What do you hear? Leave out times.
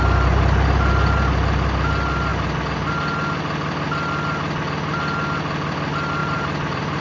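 Truck engine running with a reversing alarm beeping at a steady, even pace.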